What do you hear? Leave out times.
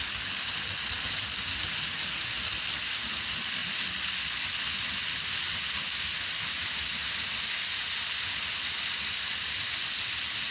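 Model freight train rolling past on the layout: a steady rattling rush of many small metal wheels on the rails.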